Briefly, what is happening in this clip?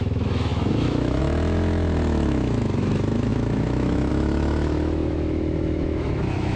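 Sport quad engines revving up and down in repeated rising and falling sweeps over a steady engine drone, as a Yamaha YFZ450R's single-cylinder engine is throttled to hold a wheelie alongside the camera quad.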